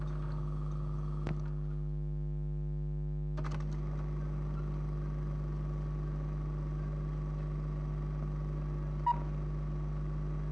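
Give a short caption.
Steady hum and hiss from an old film soundtrack, with a few clicks.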